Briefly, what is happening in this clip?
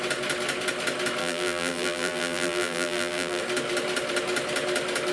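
Domestic electric sewing machine running at a steady speed, zigzag-stitching along the folded-under seam allowance of thin fabric.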